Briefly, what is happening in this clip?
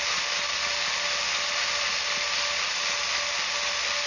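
Home movie film projector running: a steady mechanical whirr with an even rhythmic pulse from the film advance and a faint steady whine over a hiss.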